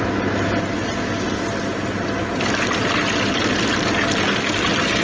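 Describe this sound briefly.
Batter-coated king oyster mushroom slices deep-frying in hot oil at about 170 °C: a dense crackling sizzle.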